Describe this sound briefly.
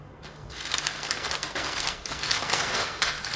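Handling noise of a large paper sheet and a plastic flexible curve ruler being laid on it: one click.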